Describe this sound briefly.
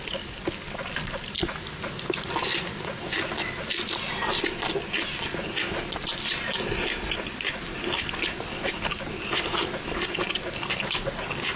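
Close-up chewing of a man eating rice by hand, with many small clicks and crunches.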